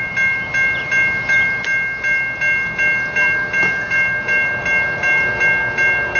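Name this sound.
crossing bell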